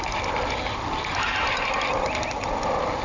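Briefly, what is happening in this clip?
Spinning reel being wound in while playing a fish on light line, a faint run of rapid ticks over a low steady hiss.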